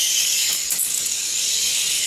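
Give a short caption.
K'NEX stepper ball lift running.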